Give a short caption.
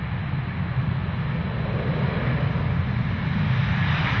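B-52H bomber's eight TF33 turbofan engines at takeoff power as it rolls down the runway and climbs out.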